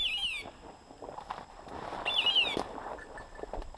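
A short, high, descending call repeats about every two seconds over the rustle of someone pushing through brush. A single sharp snap comes about three quarters of the way through.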